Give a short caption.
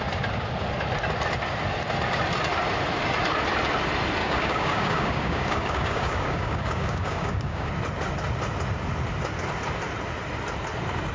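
Class 52 'Western' diesel-hydraulic locomotive D1013 'Western Ranger', with its twin Maybach engines, working past with a train of coaches, its engine note mixed with wheels clattering over the rail joints.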